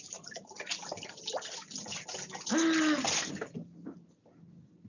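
Water splashing and dripping in a series of crackly spatters, with a short voice sound over it about two and a half seconds in, then it goes quiet.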